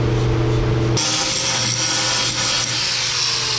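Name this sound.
angle grinder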